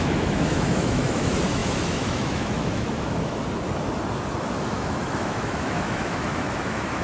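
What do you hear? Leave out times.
Steady rush of ocean surf breaking on a sandy beach, with wind on the microphone.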